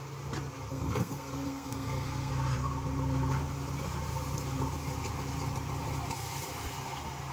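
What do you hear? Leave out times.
JCB 3DX backhoe loader's diesel engine running steadily under hydraulic load while the backhoe bucket works a pile of dry sugarcane trash.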